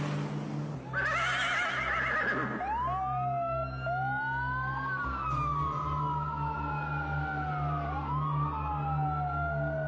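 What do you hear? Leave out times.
Several police sirens wailing at once, their pitches rising and falling slowly and overlapping.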